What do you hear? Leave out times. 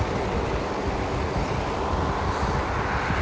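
Large drum fan running, a steady rushing and rumbling.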